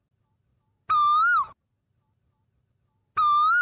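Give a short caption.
Asian koel calling loudly: a quick run of about six short notes that each rise and fall in pitch.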